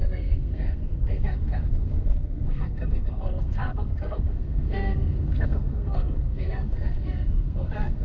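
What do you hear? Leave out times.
Steady low rumble of a Toyota car's engine and tyres heard inside the cabin while it is being driven, with a voice speaking over it for most of the time.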